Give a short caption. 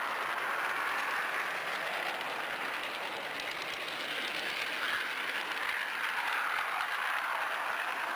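Garden-scale model train running along its track, a steady rolling noise of wheels on rails heard from a camera riding on the train.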